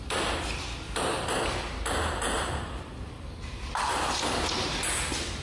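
Table tennis rally: the ball clicking back and forth off the paddles and the table, about one hit a second, each hit ringing briefly. The loudest, sharpest hit comes about three and a half seconds in.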